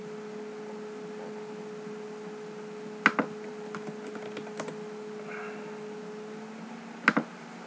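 Computer mouse clicks and light keyboard typing over a steady electrical hum. There is a sharp double click about three seconds in, a quick run of soft key taps just after it, and another double click near the end.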